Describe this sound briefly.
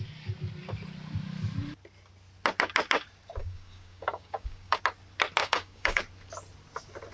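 Hatchet chopping and tapping on wood, in quick runs of sharp knocks with short pauses between.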